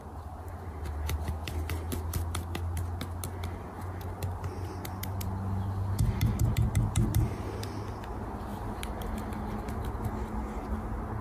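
Hands working a lump of soft clay: small scattered clicks and squishes of kneading, then about six seconds in a quick run of about eight low pats as the clay is patted into shape. A faint steady low hum runs underneath.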